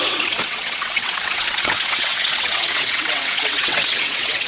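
Small rocky stream running and trickling over stones, a steady rush of water, with a few sharp knocks, the loudest near the end.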